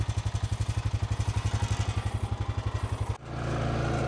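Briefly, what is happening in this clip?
Quad bike engine running.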